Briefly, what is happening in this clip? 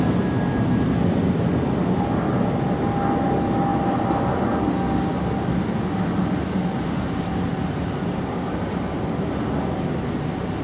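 Steady low mechanical rumble with faint whining tones that slowly slide in pitch.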